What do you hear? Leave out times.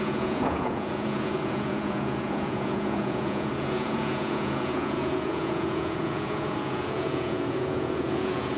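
Excavator's diesel engine running steadily under load.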